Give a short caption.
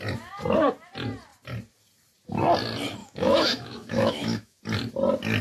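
Domestic pigs grunting and squealing over and over.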